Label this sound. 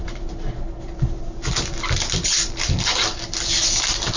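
foil wrapper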